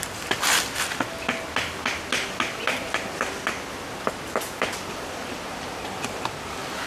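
A bamboo stick knocking a green wooden stake into the ground: a run of sharp wooden knocks, about three a second, stopping about four and a half seconds in.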